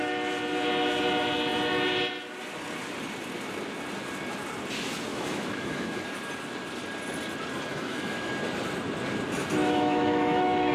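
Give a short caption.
Freight train of covered hopper cars rolling past close by.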